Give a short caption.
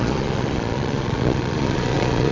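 Motorcycle engine running steadily at low speed, a low, even rumble.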